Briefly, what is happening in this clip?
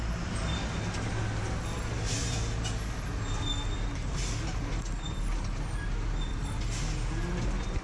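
Tata tipper truck's diesel engine running steadily under load, heard inside the cab as it drives a rough dirt track.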